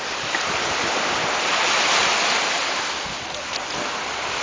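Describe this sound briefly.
Surf washing onto a sandy beach.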